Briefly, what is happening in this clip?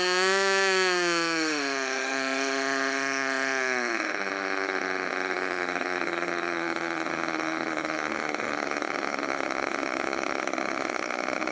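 Modified K&B .61 two-stroke glow-fuel model airplane engine, spun by an electric starter, catching at once and revving up to a steady high-pitched run.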